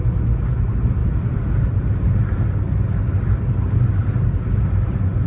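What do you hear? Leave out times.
Steady road and engine rumble inside a car driving at highway speed, deep and even.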